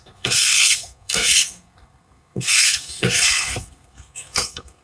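Metal fork scraping sauce off a plate in four short strokes, followed by a sharp click of the fork near the end.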